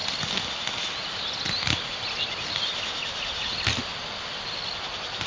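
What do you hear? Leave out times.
Outdoor rural ambience.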